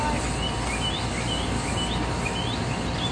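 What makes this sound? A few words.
bird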